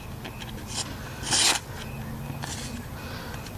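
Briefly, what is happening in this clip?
Knife blade slicing through a sheet of printer paper, a paper-cutting sharpness test of a Blind Horse Knives Bushcrafter.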